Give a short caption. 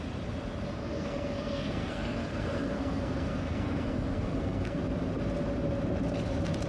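Articulated tram running through on street track, a steady hum growing louder as it approaches.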